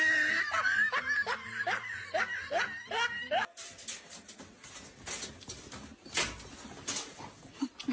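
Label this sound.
dog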